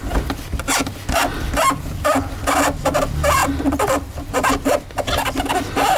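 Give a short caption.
A screwdriver undoing small T25 Torx screws by hand.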